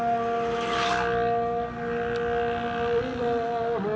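A vehicle horn held down in one long, steady tone that does not change pitch.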